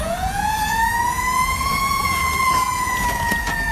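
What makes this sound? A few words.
siren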